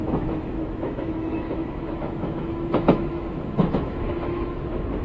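Enoden electric train running, heard from inside the car: a steady rumble with a faint low hum, and two sharp clacks about three and four seconds in.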